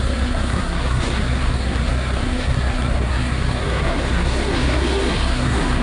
健康一街, Dali Dist., Taichung City - Construction site sound
Next to the construction site, Hot weather, Traffic sound, Binaural recordings, Sony PCM D100+ Soundman OKM II